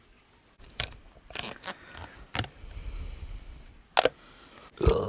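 A strip of Gorilla tape being cut and handled: a few separate sharp clicks and crackles, then a longer, louder rasp near the end.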